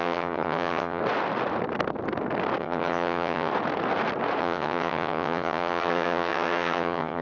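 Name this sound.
wind noise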